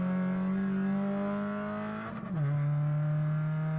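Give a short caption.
Car engine heard from inside the cabin, running at high revs.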